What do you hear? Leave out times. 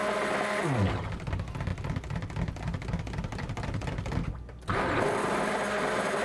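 Stick blender running in blue cold-process soap batter in two runs.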